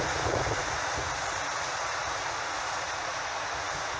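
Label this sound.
reversing alarm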